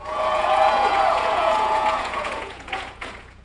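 Audience applauding with some cheering voices, fading away about three seconds in.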